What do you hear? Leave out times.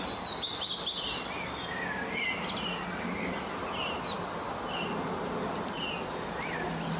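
Birds chirping: short chirps repeat throughout.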